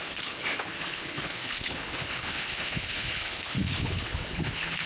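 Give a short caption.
Water spraying from a garden hose onto a horse's coat, a steady hiss.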